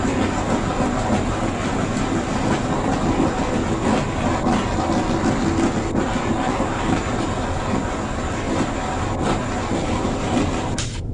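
Handheld torch flame giving a steady hiss as it is swept over wet black acrylic pour paint to pop the surface bubbles, which would otherwise dry as little pits and holes. The torch cuts off suddenly near the end.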